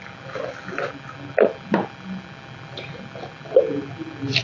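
Sharp clicks and knocks of small spice jars and their lids being handled and opened: two close together about one and a half seconds in, the loudest, and another near the end, with faint small knocks between.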